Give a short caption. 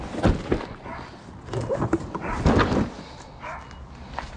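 A dog barking in short bouts.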